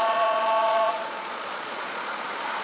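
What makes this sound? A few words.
train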